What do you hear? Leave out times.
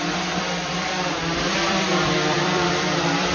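Small drone's propellers running with a steady whirring hum whose pitch wavers slightly.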